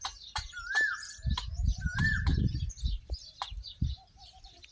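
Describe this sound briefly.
A peacock pecking millet from a metal bowl, its beak clicking sharply against the metal many times at an uneven pace, while small birds chirp throughout.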